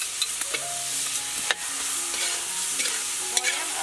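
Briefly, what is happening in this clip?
Shrimp sizzling and frying in a hot steel wok while a metal ladle stirs them, scraping and clinking against the wok.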